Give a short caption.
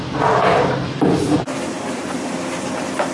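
Metal spoon knocking against the rim of a stainless steel Thermomix mixing bowl and scraping a plastic bowl, as stiff chilled spread that won't come off is worked loose.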